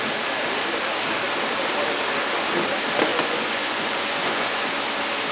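Steady rushing hiss of water spraying inside a vegetable-bunch washing machine, with one short click about three and a half seconds in.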